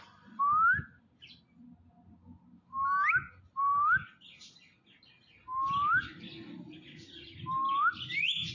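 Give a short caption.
Indian ringneck parakeets calling.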